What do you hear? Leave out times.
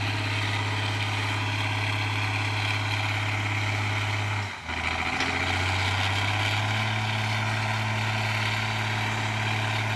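A bogged-down excavator's diesel engine running steadily.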